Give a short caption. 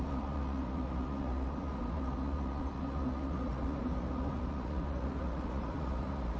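DFW Skylink automated people mover, a rubber-tyred Bombardier Innovia APM 200 car, running along its guideway, heard from inside the car.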